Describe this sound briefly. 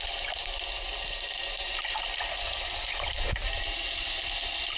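Underwater sound picked up by a submerged camera: a steady hiss and low rumble of moving water, with many scattered sharp clicks and crackles, and a few dull thumps.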